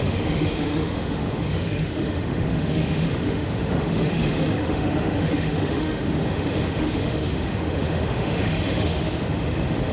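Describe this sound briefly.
A freight train of empty double-stack well cars rolling past close by: a steady rumble of steel wheels on the rails, with regular clicking as the wheels pass over the track and a faint high wheel squeal at times.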